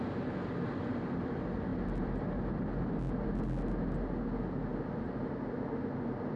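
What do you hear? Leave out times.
Water spray from an automatic tunnel car wash pelting the windshield and body of the car, heard from inside the car as a steady loud rushing.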